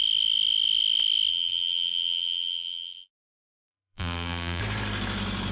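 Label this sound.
cricket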